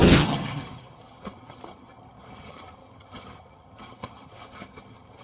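A single loud bang just after the start, ringing out and dying away over about half a second, followed by faint scattered footsteps.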